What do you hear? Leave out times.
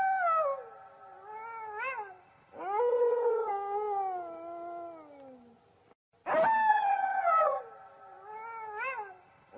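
Wolves howling in chorus, several voices overlapping, each long howl sliding down in pitch, with short rising-and-falling yelps between.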